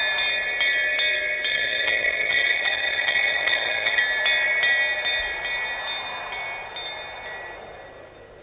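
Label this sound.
wind chime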